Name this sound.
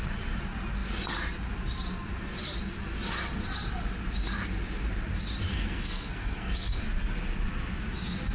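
bird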